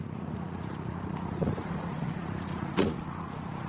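The small engine of a Daihatsu Hijet kei truck idling steadily, with a sharp knock about three seconds in.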